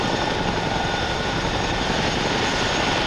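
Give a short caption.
Boeing CH-47F Chinook running loud and steady: the high whine of its two Honeywell T55-GA-714A turboshaft engines over the rush of its tandem rotors.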